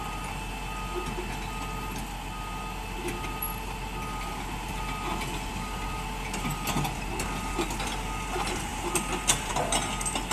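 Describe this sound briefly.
Hyundai wheeled excavator's travel alarm beeping at a steady, regular rate over its diesel engine running.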